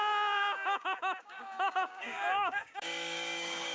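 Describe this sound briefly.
Two-stroke Stihl chainsaw running at high revs.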